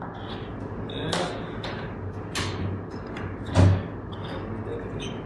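Desk handling noises as a LiPo battery charger and its cables are put down and connected: several knocks and clicks, the heaviest a dull thump about three and a half seconds in.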